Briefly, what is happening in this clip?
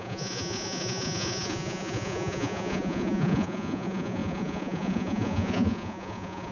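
Toyama Chihō Railway 14760-series electric train departing the platform.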